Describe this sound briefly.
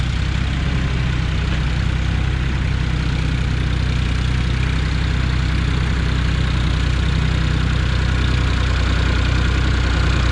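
Diesel tractor engines running steadily as two tractors work the dirt.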